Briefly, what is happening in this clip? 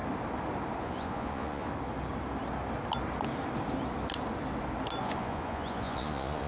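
Open-air riverside ambience.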